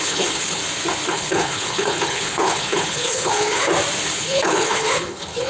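Spiced onion masala sizzling as it fries in a non-stick frying pan, with a spatula stirring and scraping through it in short strokes. The sizzle cuts off about four and a half seconds in.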